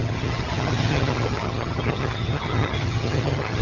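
Towing speedboat's motor running steadily at speed, with wind buffeting the microphone and the wake's water rushing.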